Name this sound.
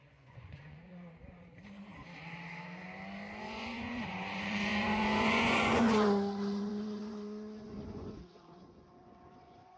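rally car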